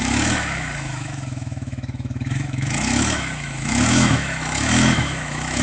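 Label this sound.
ATV engine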